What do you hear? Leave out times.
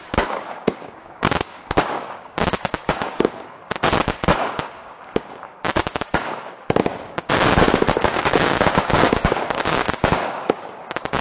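A Weco Fright Night 49-shot, 14 mm consumer firework battery firing.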